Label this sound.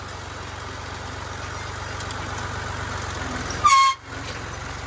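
tractor engine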